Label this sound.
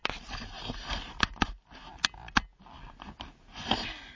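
camera handling noise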